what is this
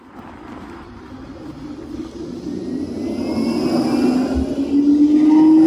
Soundscapes > Urban
final tram 3
finland, hervanta, tram